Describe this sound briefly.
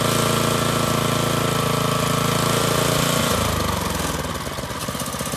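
Kubota TR70 walk-behind tiller's 6.2 hp single-cylinder engine running steadily.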